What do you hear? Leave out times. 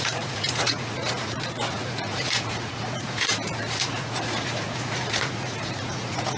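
Hands working among dog tail cactus stems and pressing potting soil into the pot: scattered soft clicks and rustles.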